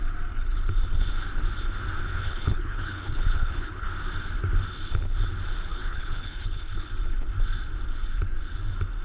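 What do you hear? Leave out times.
Mountain bike descending a rough gravel trail at speed: tyres and frame rattling and knocking over the ground, with heavy wind buffeting on the camera microphone and a steady high whir.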